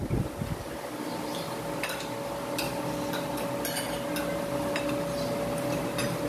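Spoons and forks clinking and scraping against plates during a meal, several short sharp clinks at irregular intervals over a steady hum.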